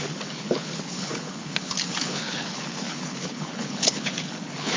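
Footsteps and rustling through dry bank grass, with a few light clicks and knocks of fishing gear being carried and handled.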